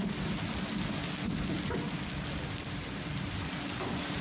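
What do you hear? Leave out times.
Heavy rain of a hailstorm pouring onto pavement, a dense steady hiss.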